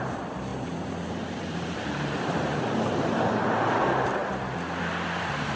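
Ocean waves breaking and washing up a beach of rounded cobbles. A swell in the surge about three and a half seconds in, over a low steady rumble.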